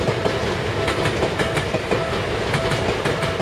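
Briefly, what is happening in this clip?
A Japanese level crossing's warning bell rings in a steady, rapidly repeating chime while an electric commuter train passes close by, its wheels clattering over the rail joints.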